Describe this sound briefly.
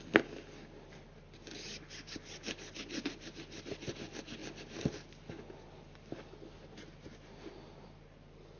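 Nike Air Max sneaker being handled: its laces and upper rub and rustle under the fingers.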